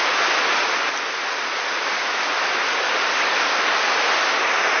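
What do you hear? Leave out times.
The East Lyn River rushing down a small waterfall and over boulders: a loud, steady rush of falling water.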